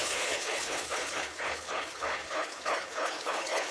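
Lionel 726 Berkshire O-gauge model steam locomotive running on three-rail tubular track, its onboard sound system playing an even steam chuff of about three to four beats a second. Under it a low rumble of the wheels and motor fades about halfway through as the train moves away.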